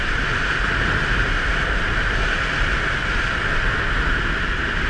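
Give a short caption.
Longboard wheels rolling fast down an asphalt road, a steady roar mixed with wind buffeting the board-mounted camera's microphone.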